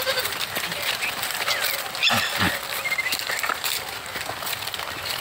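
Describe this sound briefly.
Goats browsing on a bush: faint rustling of leaves and scattered snapping of twigs.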